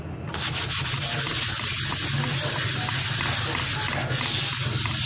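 Hand sanding a pale wooden cabinet-door frame: fast back-and-forth scratchy rubbing strokes that start about half a second in.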